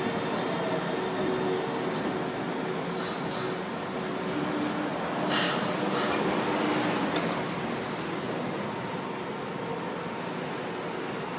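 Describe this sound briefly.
São Paulo Metro Line 1 train pulling into the platform and braking to a stop: loud rumble of wheels on rail as the cars pass close, fading steadily as it slows, with a faint whine that drops in pitch.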